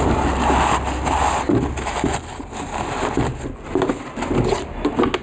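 Sneakers being handled and shifted about: irregular taps and knocks with rustling in between.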